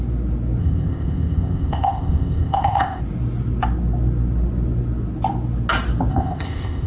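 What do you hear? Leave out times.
Scattered small clicks and taps of a plastic screw cap and a small glass beaker being handled on a lab bench as sodium hydroxide solution is poured, some with a brief glassy ring, over a steady low room hum.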